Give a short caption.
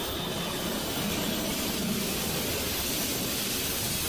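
BLS RABe 535 "Lötschberger" electric multiple unit rolling past close by, its wheels running over the rails. The noise builds steadily as the train draws level.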